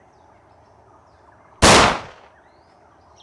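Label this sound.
gunshot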